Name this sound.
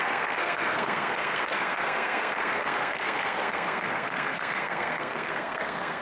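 audience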